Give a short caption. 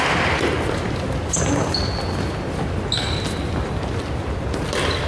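Badminton rackets hitting a shuttlecock, a handful of sharp hits that echo in the large hall.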